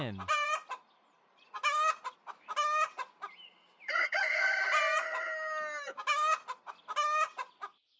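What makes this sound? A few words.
hen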